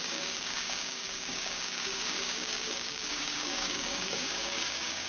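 Salmon fillets sizzling steadily as they fry in hot oil in a wok, nearly cooked through.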